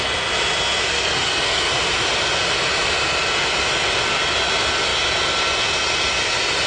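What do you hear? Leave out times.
Boeing 727-200's three Pratt & Whitney JT8D turbofans running.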